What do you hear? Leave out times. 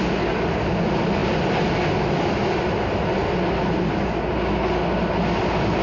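Miami-Dade Metrorail train car running along the track, heard from inside the car: a steady rumble of wheels on rail with a faint, steady high tone over it.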